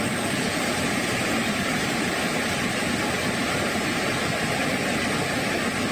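Floodwater rushing past steadily, a dense, even noise with no breaks.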